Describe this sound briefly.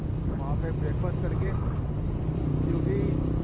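Motorcycle engine running steadily under way on a riding road, its pitch and level shifting a few times. A voice comes and goes over it in short patches.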